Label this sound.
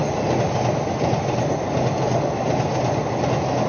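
train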